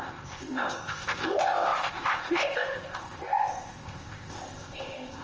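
Great Pyrenees mix dog giving three or four short high calls that rise and fall in pitch, the loudest about one and a half seconds in, the last near four seconds.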